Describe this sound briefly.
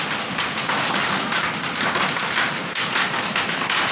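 Heavy hail falling, countless small stones striking the ground and roofs and merging into a loud, steady hiss of impacts.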